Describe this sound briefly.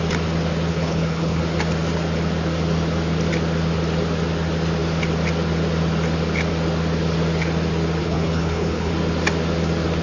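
Steady low machine hum, with scattered sharp clicks as a hoof knife pares away loose hoof wall.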